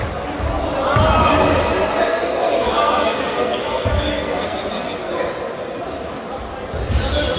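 Badminton in a sports hall: a sharp racket hit about a second in, and dull thuds of footsteps on the court floor. Voices echo around the large hall throughout.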